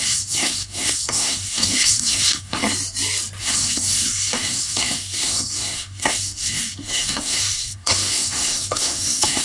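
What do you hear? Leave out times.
A wooden spatula stirs and scrapes raw glutinous rice around a dry wok over low heat. The grains make a continuous rasping rustle against the metal, broken up by repeated stirring strokes.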